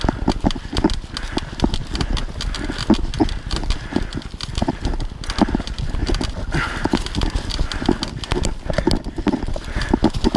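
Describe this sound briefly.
Kona Process 153 full-suspension mountain bike rattling down a leaf-covered dirt trail: irregular knocks and clicks from the bike as it goes over the bumps, over a steady low rumble of tyres and wind noise.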